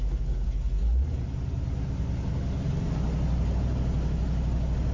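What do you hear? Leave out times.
1967 Chevy Nova's engine heard from inside the cabin while driving.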